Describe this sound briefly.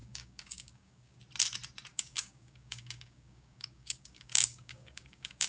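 A hard plastic Yo-Zuri deep-diving minnow lure being turned over in the hand: faint, scattered light clicks and ticks in a few short clusters.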